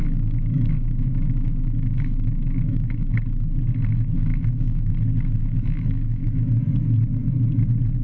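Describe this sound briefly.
Steady low rumble of wind buffeting and road noise on a handcycle-mounted camera, with a fuel tanker truck passing close alongside.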